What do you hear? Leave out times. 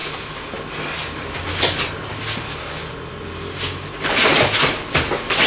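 Two martial artists sparring barefoot on a mat: occasional sharp knocks over a steady low hum.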